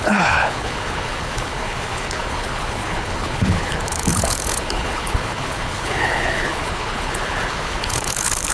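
Level-wind reel's drag slipping and paying out line in two short spells, about three and a half seconds in and near the end, as a big blue catfish runs against the rod. A short low grunt comes just under half a second in, over a steady patter of rain.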